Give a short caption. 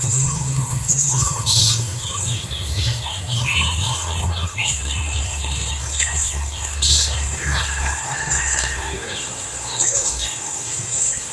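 Birds chirping, with rapid trills and short upswept calls repeating throughout, over a steady high insect buzz and a low rumble.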